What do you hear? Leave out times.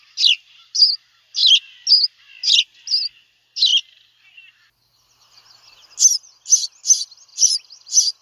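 House sparrows chirping.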